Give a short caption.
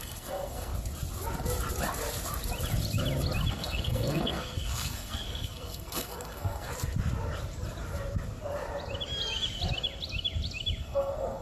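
A dog gives a few short barks at play.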